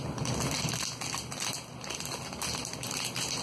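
Foil wrapper of a Pokémon TCG booster pack crinkling in irregular crackles as fingers work at it, trying to tear it open by hand without scissors.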